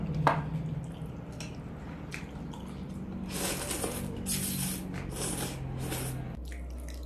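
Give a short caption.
A person slurping rice noodles and sipping soup broth from a bowl of bún bò Huế, with wet chewing and slurping mouth sounds.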